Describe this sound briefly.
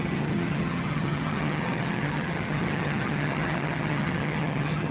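A car's engine and tyre noise heard from inside the cabin while driving: a steady low hum and rumble.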